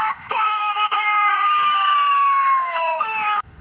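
A person's voice holding one long high yell for about three seconds, its pitch slowly falling, after a few short shouted syllables.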